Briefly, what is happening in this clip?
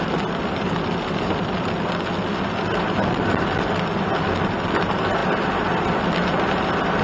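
Steady road noise heard inside a kei van's cabin while driving in rain: tyres hissing on wet asphalt over a low engine drone, with rain on the car.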